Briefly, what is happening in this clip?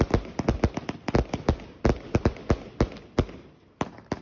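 A 118-shot consumer firework cake firing.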